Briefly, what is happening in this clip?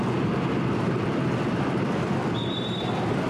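Amusement-ride car running on its track: a loud, steady mechanical rumble.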